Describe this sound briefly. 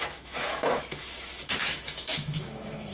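Aluminium channel strips clinking and knocking against each other and the board as they are handled and pressed into grooves routed in a CNC machine's bed: irregular metallic clatter and sharp taps.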